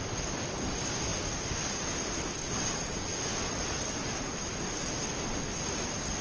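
Whitewater rapids rushing around a kayak, a steady noise of churning water close up, with a faint steady high whine over it.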